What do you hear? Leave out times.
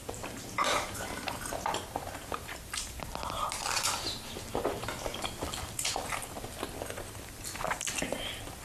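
Close-up mukbang eating sounds: instant noodles in broth slurped off a fork, chewing, and a metal fork and spoon clinking against a ceramic bowl.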